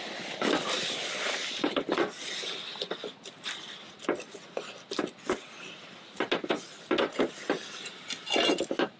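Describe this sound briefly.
Paper tissue rustling and rubbing over a metal plate as it is wiped clean, with scattered light knocks of the plate against the wooden table.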